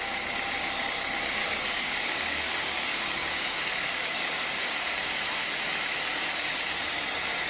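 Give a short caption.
Sawmill band saw cutting lengthwise through a teak log as it is pushed through the blade: a steady high whine over the continuous noise of the blade and motor.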